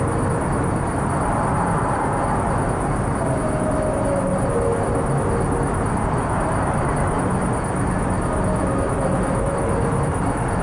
Soundscapes > Urban
Night Ambience with Distant Funfair
Recorded from a balcony in a quiet residential area with a Zoom H6 Essential. You can hear a distant funfair in the background, occasional dogs barking, some light traffic, and the gentle sound of a cool night breeze. A calm but lively night atmosphere.
carnival, funfair, town